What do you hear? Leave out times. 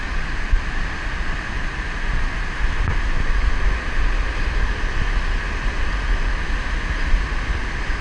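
Steady rush of a mountain river cascading over granite boulders, under a low rumble of wind on the microphone.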